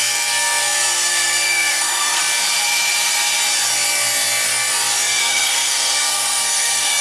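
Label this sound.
table saw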